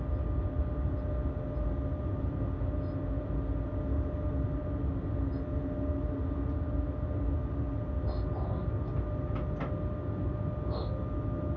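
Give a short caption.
Cab interior of a BR 186 electric locomotive on the move: a steady low rumble of the wheels on the rails with a constant thin whine from the traction equipment.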